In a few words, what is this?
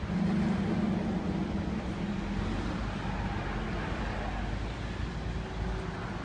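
road traffic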